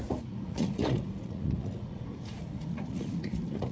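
A few light knocks and clicks from work on an SUV's door, the sharpest about a second in.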